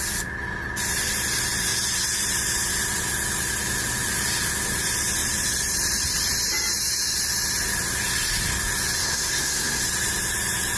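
Gravity-feed airbrush spraying paint, a steady hiss of air with a brief drop about half a second in, as a coat is built up slowly in light passes. A steady faint whine runs underneath.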